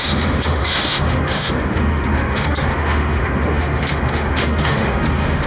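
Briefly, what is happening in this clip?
Close-miked eating: chopsticks shovelling rice and braised pork belly from a plate into the mouth.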